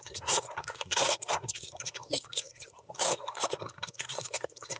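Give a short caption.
Close-miked mukbang eating sounds: a person chewing and smacking with their mouth, many sharp irregular clicks and scrapes.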